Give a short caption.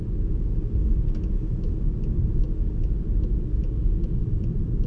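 Low, steady rumble of a 2016 VW Passat B8's turbocharged 2.0 TSI four-cylinder and its tyres, heard from inside the cabin while driving. The engine is tuned with an aftermarket intake and a chip box.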